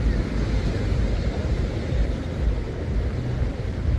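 Wind buffeting the microphone in uneven low gusts, over a steady outdoor hiss.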